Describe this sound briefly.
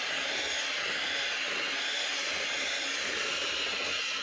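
Hamilton Beach electric hand mixer running on high, its beaters whipping cream cheese and salsa in a bowl.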